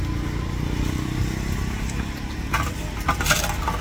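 Steady low rumble of a motor vehicle running nearby, with a brief cluster of sharp clicks and crackles about three seconds in.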